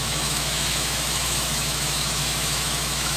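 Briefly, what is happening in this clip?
Chicken karahi masala with onions sizzling and frying in a pan, an even steady sizzle over a low constant hum.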